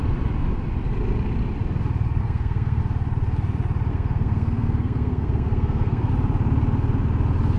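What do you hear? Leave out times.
Steady low wind rush over a full-face helmet, picked up by a microphone inside it with the visor closed, with a Yamaha XSR155's single-cylinder engine running underneath while riding.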